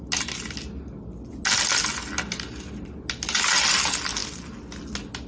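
Candy sprinkles shaken from a shaker jar, rattling out and pattering onto a plastic plate in two strong shakes, about two seconds in and again near four seconds, with a few lighter rattles around them.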